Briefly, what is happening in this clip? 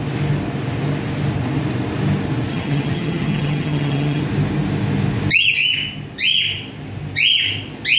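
A cockatiel calling.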